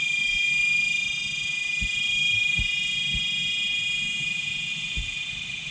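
A cicada chorus makes a steady, high whining drone of several close tones, easing off a little toward the end. A few soft low thumps sit underneath.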